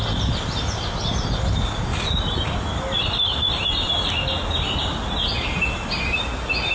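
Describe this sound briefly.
Songbirds chirping in quick series of short, repeated notes.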